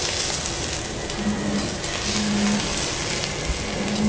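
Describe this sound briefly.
Bok choy searing and sizzling on a teppanyaki steel griddle, with the knife and fork clicking and scraping against the metal as the greens are turned.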